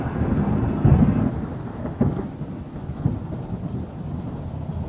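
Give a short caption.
Thunder rumbling over steady rain, a recorded storm that fades away gradually.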